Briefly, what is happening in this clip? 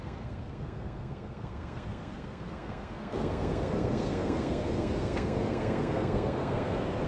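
Ocean swell surging and washing white against a rock wall, with wind buffeting the microphone.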